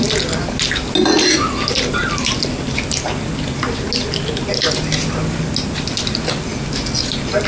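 Scattered light clicks of forks against plates and bowls as people eat, a few at a time.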